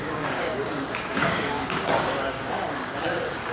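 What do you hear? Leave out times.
Table tennis balls clicking off paddles and tables, scattered and irregular, several hits ringing with a short high ping, over a background murmur of voices.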